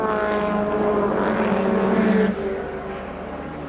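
Onboard sound of a 1300 cc Clubman sports car's engine at racing speed, holding a steady, slightly rising note. About two seconds in it goes quieter and lower, then picks up again near the end.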